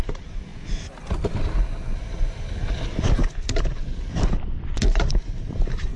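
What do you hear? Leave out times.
Pro scooter wheels rolling on skatepark concrete, with many sharp clacks of the deck and wheels landing and striking edges. A heavy wind rumble sits on the rider-mounted camera's microphone.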